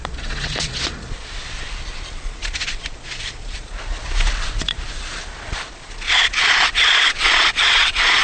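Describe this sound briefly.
A knife blade carves a notch into a large-toothed aspen fireboard, with light scraping and a few sharp clicks.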